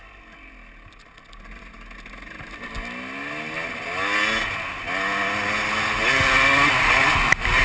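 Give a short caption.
KTM 250 SX two-stroke dirt bike engine revving and accelerating, its pitch climbing again and again as it pulls.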